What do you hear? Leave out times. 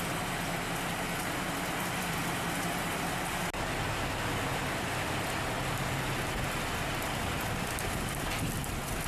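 Steady vehicle noise.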